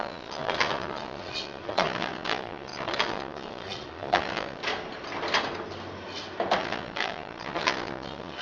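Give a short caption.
Automatic bucket-handle wire-forming machine running.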